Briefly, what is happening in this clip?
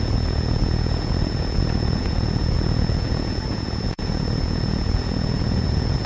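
Steady low hum and hiss of a lecture hall's background noise through the talk's sound system, with a thin high-pitched whine held throughout.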